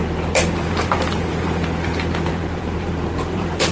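A few sharp taps and clicks of small objects being handled, the loudest near the end, over a steady low hum.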